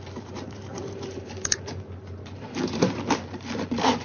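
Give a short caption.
Hands squeezing and kneading slime, giving a dense run of crinkling, crackling pops.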